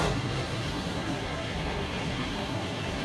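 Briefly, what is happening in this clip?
Bucher rear-loader garbage truck running, its hydraulic bin lifter tipping a large wheelie bin into the hopper and lowering it again.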